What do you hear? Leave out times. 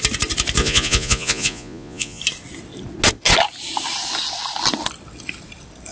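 Schweppes bitter lemon poured from a can into a glass jar: a long, steady fizzing pour whose pitch rises as the jar fills, tailing off into fizzing.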